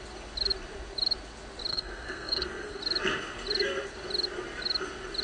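A cricket chirping faintly, with short, evenly spaced chirps a little under twice a second.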